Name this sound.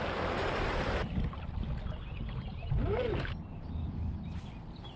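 kayak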